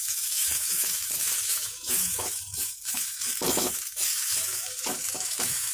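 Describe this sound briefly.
Sliced ivy gourd sizzling in oil in a frying pan, with a wooden spatula stirring and scraping through it in irregular strokes. The gourd is fried to the point wanted for chutney.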